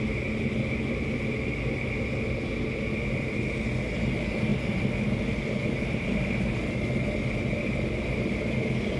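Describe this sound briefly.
Steady roar and hum of a commercial gas wok station, with a constant high whine on top.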